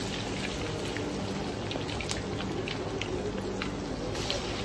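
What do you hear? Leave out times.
Coated fish deep-frying in a pot of hot oil: steady sizzling with frequent sharp crackling pops.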